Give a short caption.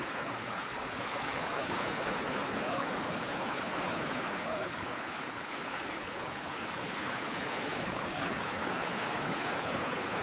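Sea surf washing in small waves, a steady rushing hiss that swells and eases slowly.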